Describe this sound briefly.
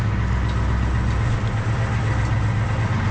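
A truck's engine running steadily at low speed, heard from inside the cab as a steady low hum.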